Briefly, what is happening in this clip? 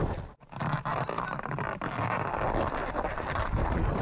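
Skis hissing and scraping over snow, with wind buffeting the microphone.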